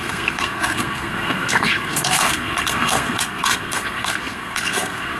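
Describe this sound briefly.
Chopsticks clicking and scraping against a metal mess tin while the last of a meal is eaten, in a dozen or so short, irregular taps over a steady faint hiss.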